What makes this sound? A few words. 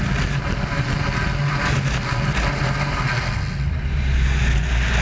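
aircraft engine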